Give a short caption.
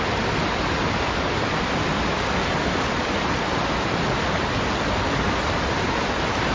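Mountain stream rushing over rocks and riffles, a steady, unbroken rush of water.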